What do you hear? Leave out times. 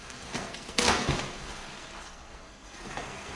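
Torn cardboard and bubble wrap rustling and crackling as a large bubble-wrapped dashboard is lifted out of its shipping box.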